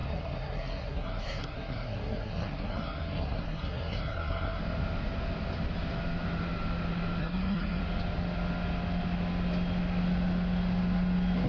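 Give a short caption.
Inside a Tokaido Line electric commuter train running between stations: a steady rumble of wheels on rails, with a motor hum that rises slowly in pitch as the train gathers speed.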